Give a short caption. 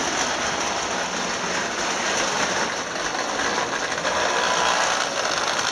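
Vintage Marx tinplate electric toy train running on three-rail track: a steady, busy whir and clatter of the motor and wheels.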